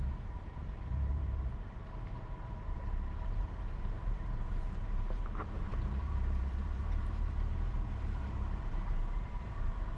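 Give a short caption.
Off-road vehicle driving a dirt trail: engine running with a heavy low rumble and revs that rise and fall.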